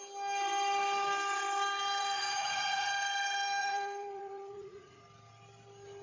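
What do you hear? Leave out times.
CNC router spindle whining at a steady pitch as its bit cuts a round wooden workpiece turning on the rotary axis.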